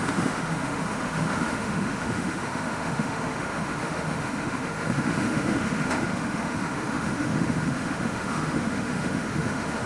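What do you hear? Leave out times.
John Deere 6215R tractor's six-cylinder diesel engine running steadily under load while working a mounted fertiliser spreader, with a steady whine above the engine note.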